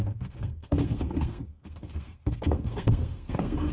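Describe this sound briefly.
A dense run of knocks and thuds over a low rumble, cut off abruptly to complete silence several times.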